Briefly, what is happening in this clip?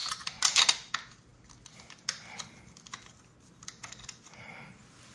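Hand tools clicking and clinking on metal parts of a motorcycle as a part is refitted and its bolts snugged down.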